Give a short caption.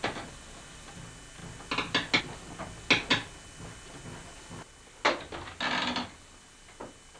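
Wooden potter's wheel being turned by foot, its wheel and frame giving irregular knocks and clatters in small bunches.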